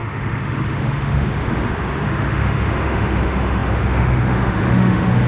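A motor running steadily under a constant rushing noise, with a low hum that holds the same pitch throughout.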